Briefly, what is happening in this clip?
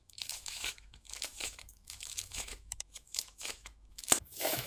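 Hands squishing, stretching and kneading slime, giving a run of sharp crackles, pops and crunches, part of it from slime packed with foam beads.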